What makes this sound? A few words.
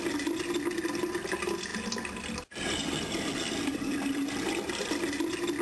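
water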